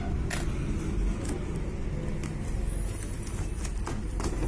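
Brown paper courier packaging being pulled open and handled, with scattered paper crackles and taps, over a steady low traffic rumble. A car horn's toot ends just at the start.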